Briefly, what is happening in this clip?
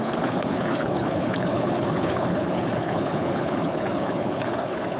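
Steady rushing wash of water from a passing inland cargo barge.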